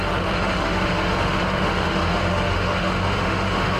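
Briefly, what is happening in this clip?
Tow truck's engine idling steadily.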